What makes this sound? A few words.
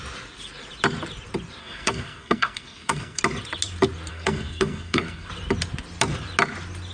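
mallet and chisel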